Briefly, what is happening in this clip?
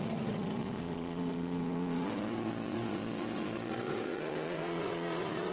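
Two-wheel-drive pulling truck's engine at full throttle under load.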